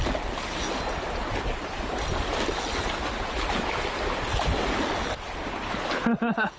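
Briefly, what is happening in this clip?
Small waves lapping at a lake shore, with wind rumbling on the microphone.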